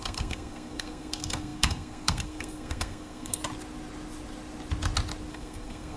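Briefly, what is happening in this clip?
Computer keyboard typing in irregular, scattered keystrokes and clicks as values are entered into a program's form fields, over a steady low hum.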